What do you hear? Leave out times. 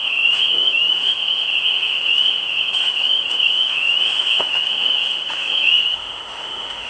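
A chorus of frogs calling: many high, short peeping calls overlapping into a continuous pulsing chorus.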